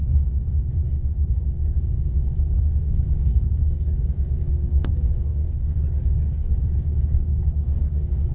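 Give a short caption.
Mercedes-Benz coach engine running steadily at cruising speed, a low rumble heard from inside the passenger cabin, with road noise.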